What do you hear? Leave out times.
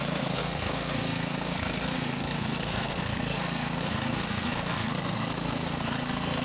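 Small petrol rotary tiller (garden cultivator) running steadily under load as its tines dig through dry soil.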